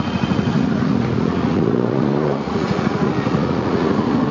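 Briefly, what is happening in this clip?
Honda Forza MF08 scooter's 250 cc single-cylinder four-stroke engine running through an aftermarket stainless slip-on exhaust, idling steadily and revved up and back down several times.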